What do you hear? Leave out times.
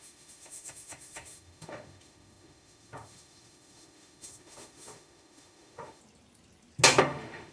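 Hand scraping and scrubbing hardened, dried oil sludge out of a removed engine oil pan.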